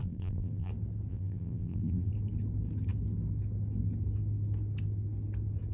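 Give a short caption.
A person chewing and biting food close to the microphone, with scattered short crackles from a log fire over a steady low hum.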